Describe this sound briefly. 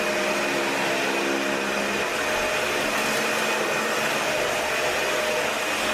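Upright vacuum cleaner running steadily, a loud rushing hiss with a constant motor whine, starting and stopping abruptly.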